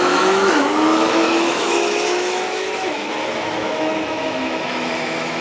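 Drag car's engine revving hard, its pitch climbing and dropping in steps, with the rear tyres spinning and squealing through a burnout at the start line.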